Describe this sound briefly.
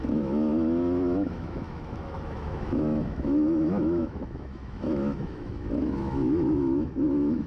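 KTM XC-W dirt bike engine being ridden hard on a trail, the throttle opened and closed over and over: about a dozen loud bursts of revving, the pitch rising and wavering in each, falling back between them, with rattling and scraping underneath.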